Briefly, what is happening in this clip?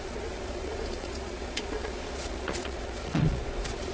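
Small metallic clicks and taps of hands and a tool working the record-changer mechanism of an Admiral suitcase record player, whose metal parts are stiff and not moving freely.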